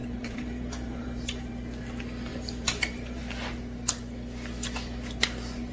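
A metal utensil clicking and scraping against a dinner plate while eating, a handful of short sharp clinks spaced irregularly, over a steady low hum.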